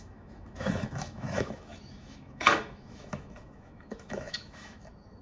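Knife cutting the packing tape on a cardboard box and the cardboard flaps being pulled open: a series of short scrapes and rubs, with one sharp rasp about halfway through the loudest.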